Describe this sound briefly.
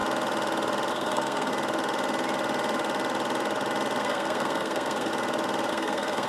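Steady whirring mechanical hum of a running film projector, even and unbroken, with no change at the picture cuts.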